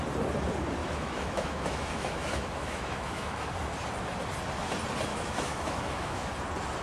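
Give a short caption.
CN freight train's cars rolling past: a steady rumble of steel wheels on rail with a stream of clicks as the wheels cross the rail joints.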